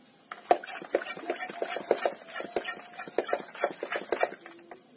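Hand trigger sprayer on a plastic bottle pumped rapidly, about four squirts a second, each a click of the trigger with a short hiss of spray. It starts about half a second in and stops shortly before the end.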